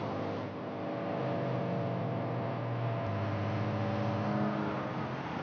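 Steady traffic noise from a busy multi-lane city road: the hum of many car engines and tyre noise blending into one continuous wash.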